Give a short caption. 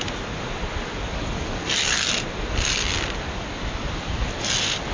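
Via ferrata carabiners clinking lightly on the steel safety cable.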